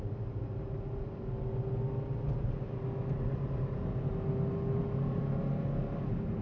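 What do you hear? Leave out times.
The 2005 Honda Civic's 1.7-litre four-cylinder engine and automatic transmission are heard from inside the cabin as the car pulls away and accelerates.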